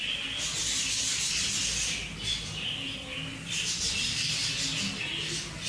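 Budgerigars chirping and chattering, in two stretches of about two seconds each.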